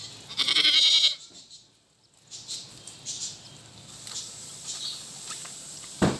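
Young male goat bleating once, a loud wavering call about half a second in, lasting under a second. Light rustling follows, and near the end come several heavy knocks.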